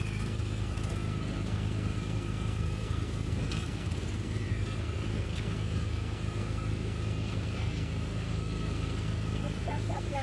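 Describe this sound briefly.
Small petrol engines of Tomorrowland Speedway ride cars running.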